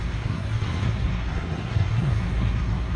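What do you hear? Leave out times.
Steady low mechanical hum with a rushing noise over it, like a running engine.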